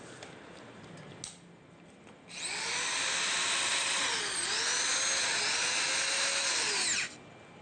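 Corded electric drill running for about five seconds. Its motor pitch dips briefly twice, then falls as it winds down and stops. A short click comes just before it starts.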